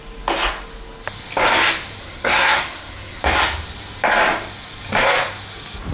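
Yeast dough and flour scraped and rubbed across a wooden pastry board, in short rasping strokes about once a second.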